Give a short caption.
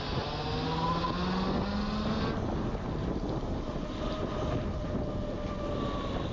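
Super Soco TC-Max electric motorcycle's 4.5 kW electric motor whining under throttle.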